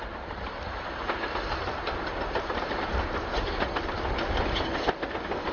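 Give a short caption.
Steam locomotive hauling a train of passenger coaches past.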